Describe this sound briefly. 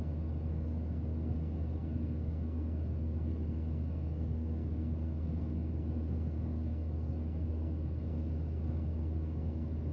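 Steady low drone of jet engines and airflow inside a jet airliner's cabin at a seat over the wing.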